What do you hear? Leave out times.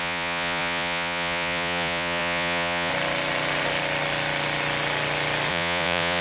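Toku TS 55 rock drill on a mini excavator's arm, drilling with fast, continuous hammering over a steady engine.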